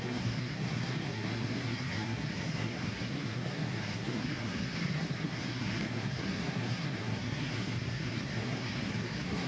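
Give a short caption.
Steady cabin noise inside a Boeing 787-8 in flight: the engines and rushing airflow heard through the fuselage as an even, deep rush that holds unchanged, with a faint steady hum above it.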